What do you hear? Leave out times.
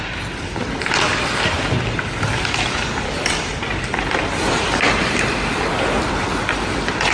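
Ice hockey play in an echoing indoor rink: about six sharp cracks and clacks of sticks and puck.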